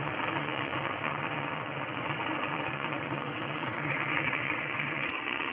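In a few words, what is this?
rice mill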